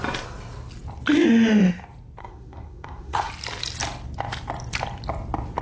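A person's voice: humming fades out, then a short vocal sound with falling pitch comes about a second in. After that come a string of short, irregular clicks and taps.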